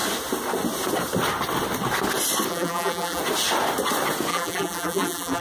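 Excited small dog panting and scrambling about, with scattered knocks and rustles.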